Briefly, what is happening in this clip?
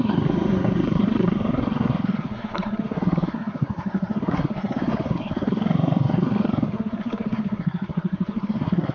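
Motorcycle engine running at low speed while riding slowly over rough, rutted dirt, the throttle opened and eased off in turns.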